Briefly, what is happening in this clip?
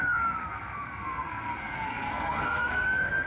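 Emergency vehicle siren on a wail.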